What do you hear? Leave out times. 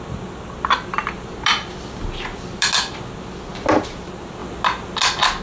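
Small clicks and taps of metal parts being handled on a workbench: spark plugs, washers and a two-stroke cylinder head cover with replaceable domes picked up, set down and a plug threaded in by hand.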